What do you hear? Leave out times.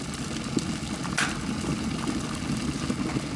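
Water heating in a metal kettle toward the boil.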